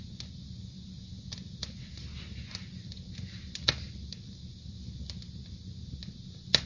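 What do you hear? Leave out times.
Wood fire burning in a fireplace, crackling with irregular sharp pops, a few much louder than the rest, over a low steady rumble.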